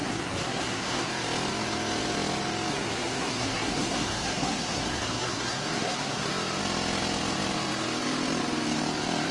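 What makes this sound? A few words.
diesel engine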